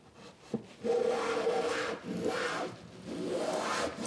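Low-angle block plane shaving the bevelled edge of a wooden inset cabinet door in three strokes, the first the longest and loudest, trimming the door to fit its opening.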